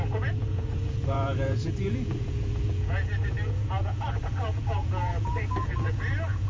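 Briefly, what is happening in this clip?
A glider variometer's audio tone slides slowly up and down in pitch, its pitch following the sailplane's climb and sink.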